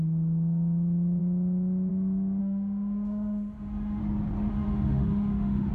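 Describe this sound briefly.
Car engine heard from inside the cabin on a wet race track.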